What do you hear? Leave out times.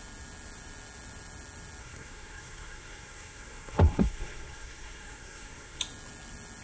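Steady mains hum.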